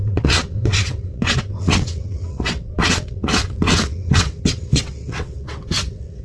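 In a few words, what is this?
plastic bag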